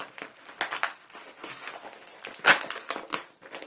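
Plastic packaging crinkling and crackling as it is handled and pulled open, with a sharp louder crackle at the start and another past the middle.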